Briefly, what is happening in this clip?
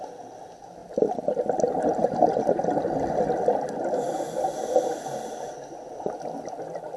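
Scuba diver breathing underwater through a regulator.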